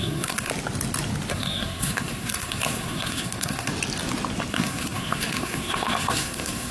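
Long-tailed macaques picking at and chewing food on stone ground: scattered small clicks and crackles, with a quick cluster of them about five and a half seconds in.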